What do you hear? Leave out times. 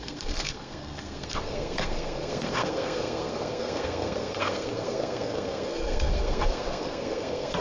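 Instant noodles simmering and sizzling in a little water in a pan over a camp gas stove, with scattered clicks and a few knocks as utensils and tongs scrape and tap the pan.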